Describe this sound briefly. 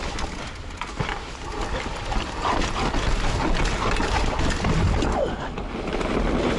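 Mountain bike riding fast down a rough dirt and rock trail: tyres rolling over stones and roots, with the bike rattling and knocking over the bumps and wind rumbling on the mic.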